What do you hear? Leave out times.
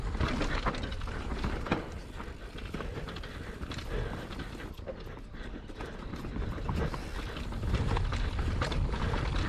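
Mountain bike descending a rough dirt trail: wind rushing over the camera microphone, tyre rumble, and the rattle and clatter of the bike's chain and frame over bumps.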